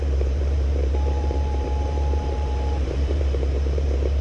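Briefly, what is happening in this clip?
ATR 42-320F's Pratt & Whitney PW121 turboprop engines and propellers running steadily in flight, heard inside the cockpit as a deep constant hum under airflow noise.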